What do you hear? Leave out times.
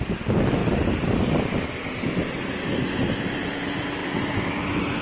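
Wind buffeting the microphone.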